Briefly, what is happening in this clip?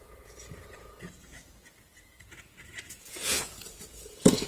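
Handling of a garage lock mechanism during reassembly and oiling.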